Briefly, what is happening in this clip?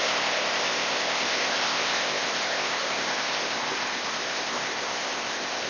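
Rain-swollen mountain river rushing over rocks and small cascades: a steady, even rush of water with no let-up.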